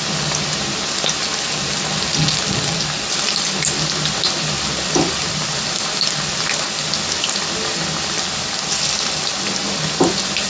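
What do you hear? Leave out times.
Methi (fenugreek) pakoras deep-frying in hot oil in a kadhai: a steady sizzle with scattered small crackles and pops.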